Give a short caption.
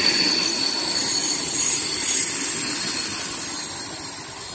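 Locomotive-hauled passenger train pulling into the station.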